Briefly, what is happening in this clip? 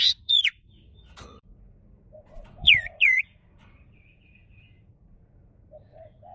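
Sirtu cipoh (iora) singing in bursts: a fast run of about ten buzzy, repeated notes.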